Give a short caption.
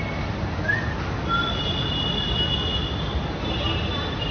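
Metro train running through the station.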